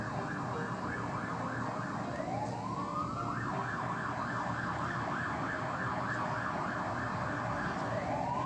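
Emergency vehicle siren sounding in a fast warbling yelp, about eight cycles a second, that twice gives way to a slow rising wail, about two seconds in and again near the end.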